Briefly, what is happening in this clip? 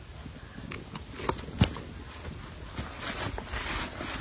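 Husky puppies' paws scrabbling faintly.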